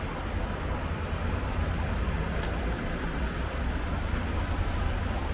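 Town street ambience: a steady low rumble with a faint hiss above it.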